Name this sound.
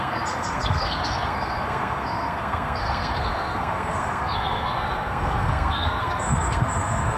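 birds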